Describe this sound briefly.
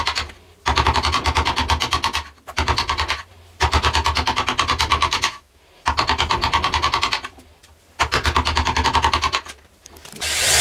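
A hand file rasping at a wooden handle scale clamped in a vise, in five bursts of quick strokes.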